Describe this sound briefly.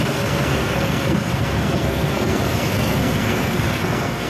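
Truck on the move, a steady rumble of engine and road noise with a rushing haze over it.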